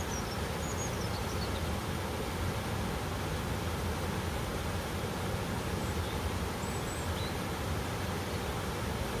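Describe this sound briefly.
Waterfall plunging over rock into a pool below, a steady, unbroken rush of water. A few faint high chirps sound now and then over it.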